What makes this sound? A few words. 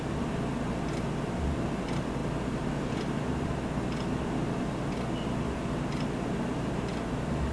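footsteps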